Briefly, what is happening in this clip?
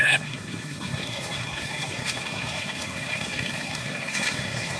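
Shallow rocky creek trickling steadily over stones.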